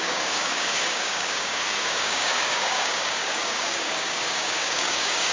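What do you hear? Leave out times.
Steady hiss of rain and traffic on a wet city street, with tyres swishing on the wet asphalt.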